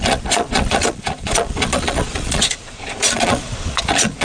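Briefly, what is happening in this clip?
Hand ratchet clicking in quick runs of short back-and-forth strokes while driving a self-tapping screw into sheet metal.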